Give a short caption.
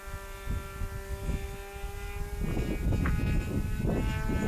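Distant radio-controlled model airplane engine making a steady buzzing drone, its pitch shifting slightly as the plane flies.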